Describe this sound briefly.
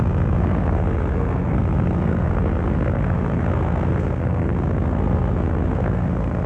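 Steady, even drone of a four-engine propeller flying boat in flight, its radial engines running at cruise without a break.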